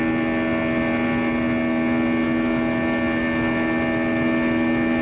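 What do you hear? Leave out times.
Cabin drone of an Airbus A320-232 in flight, heard inside the cabin beside the wing-mounted IAE V2500 turbofan engine: a steady, loud hum with several held tones over a rushing noise, unchanging throughout.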